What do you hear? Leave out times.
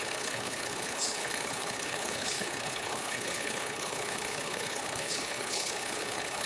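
A steady mechanical hum with hiss, holding several fixed tones and never changing in pitch or level, with a few faint ticks.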